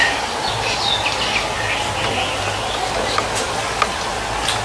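Small birds chirping in the undergrowth, with two sharp snaps about three and three and a half seconds in as a thin stick is broken, over a steady low hum.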